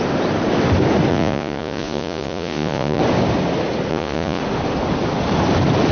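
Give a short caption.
Ocean surf: waves washing in.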